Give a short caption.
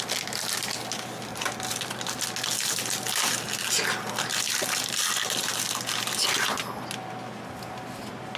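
Plastic wrapper of a trading-card pack crinkling as it is handled and opened.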